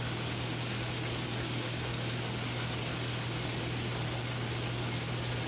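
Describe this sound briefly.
Steady rushing noise with a constant low hum from a saltwater aquarium system: water circulating through the tank's plumbing, driven by a running pump.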